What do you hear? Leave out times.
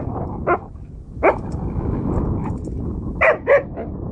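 A dog barking in play, in short, sharp barks.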